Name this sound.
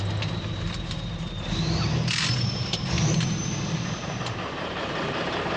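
truck engine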